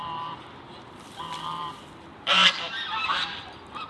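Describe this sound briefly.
Domestic geese honking: a few drawn-out calls.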